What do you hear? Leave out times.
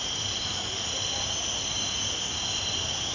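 Tropical rainforest insect chorus.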